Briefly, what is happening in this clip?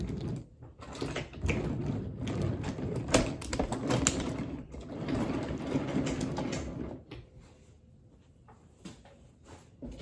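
Wooden toy train cars rolling along wooden track, a steady rattling rumble with sharp clacks as the wheels cross the track joints.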